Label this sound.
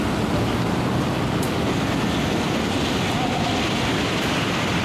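traffic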